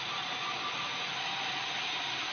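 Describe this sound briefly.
Sawmill band saws running and cutting red meranti boards.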